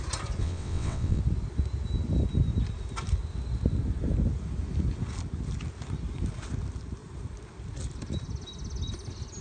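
Steel hive tool prying apart two wooden beehive boxes, with a few sharp cracks and scrapes as the propolis-sealed seam gives, over honey bees buzzing and a steady low rumble.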